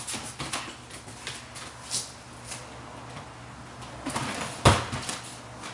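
Bare hands and feet thumping and padding on a folding gymnastics mat during tumbling, a few soft thuds with one louder landing thump about four and a half seconds in.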